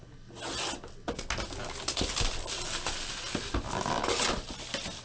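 Plastic wrapper on a sealed box of football trading cards crinkling and tearing as it is pulled off, then the cardboard box being opened. Scattered small clicks and scrapes run through it.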